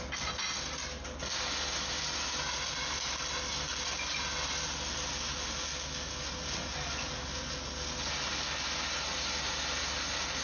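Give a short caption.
Robotic gas-shielded wire-fed (MIG/MAG) welding arc hissing and crackling in long steady runs.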